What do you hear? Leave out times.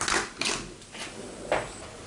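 Short handling clicks and knocks.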